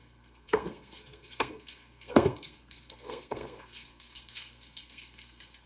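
Kitchen handling noise at a gas stove: a few separate knocks and clatters of a bottle and a frying pan being handled, the sharpest knock a little under two and a half seconds in.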